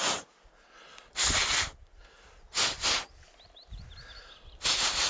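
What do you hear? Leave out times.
A person breathing hard close to the microphone.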